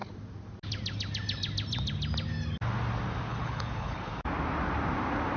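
A small bird chirping in a rapid trill, about seven notes a second for two seconds, over a low traffic hum that rises briefly. Then a steady hiss.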